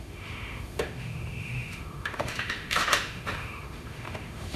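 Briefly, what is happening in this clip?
Scattered light clicks and taps at irregular intervals from a small child handling plastic toys on the floor.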